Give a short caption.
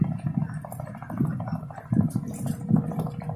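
A fast, even rattle of fine ticks over a steady hum.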